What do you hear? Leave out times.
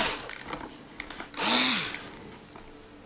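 Cordless drill boring holes through a plastic helmet.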